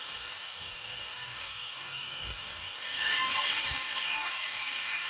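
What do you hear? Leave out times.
Handheld angle grinder with a diamond disc cutting a ceramic tile: a steady, high-pitched grinding whine.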